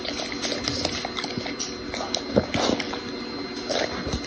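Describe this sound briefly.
A cocker spaniel licking and mouthing a hard rubber chew toy: faint wet licks and small scattered clicks.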